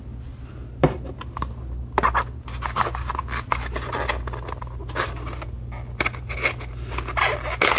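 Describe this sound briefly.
Paper packaging handled by hand: tissue paper and cardboard boxes rustling.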